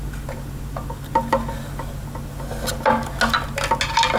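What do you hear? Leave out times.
Scattered plastic clicks, knocks and light scrapes as a two-cell lithium-ion battery pack is pushed out of a massage gun's plastic handle tube and slides out onto the table.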